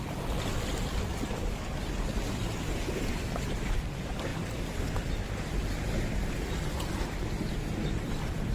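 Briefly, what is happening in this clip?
Sea water lapping and washing against a rocky shoreline in small waves, with wind rumbling on the microphone.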